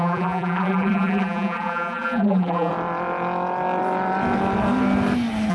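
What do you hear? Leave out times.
Rally cars at full throttle on a stage, the engines climbing in pitch and dropping back through gear changes, one pass after another with abrupt changes between them. Some tyre scrub is mixed in.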